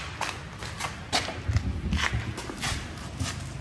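Footsteps on a hard shop floor, a string of short, irregular knocks at a walking pace as the camera operator moves along the side of the motorhome.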